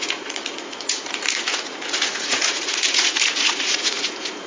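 Small plastic zip-lock bags of diamond-painting drills crinkling as they are picked up and handled: a busy run of quick crackles that stops shortly before the end.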